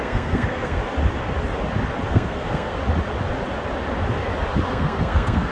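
Wind buffeting the microphone in irregular low gusts, over a steady rushing noise.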